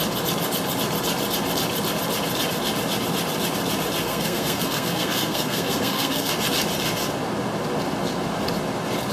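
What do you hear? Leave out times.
Sandpaper rubbed by hand on a rust-stained painted steel trailer rim, a fast back-and-forth scratching that scuffs the old finish down for repainting. The scrubbing stops briefly several times.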